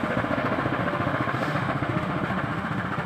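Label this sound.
bandsaw mill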